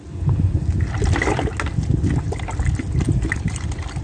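Water glugging out of a plastic bottle as it is poured into a plastic bowl, starting about half a second in, with a couple of sharp clicks along the way.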